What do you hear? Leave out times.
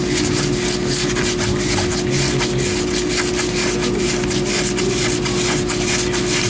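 Topps Heritage baseball cards being flipped through by hand, one card slid off the stack after another, giving soft papery rubs and many light clicks, over a steady low hum.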